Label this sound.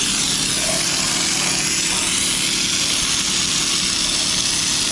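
spray gun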